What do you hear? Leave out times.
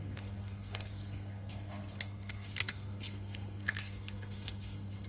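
Scattered sharp clicks, irregularly spaced, over a steady low hum.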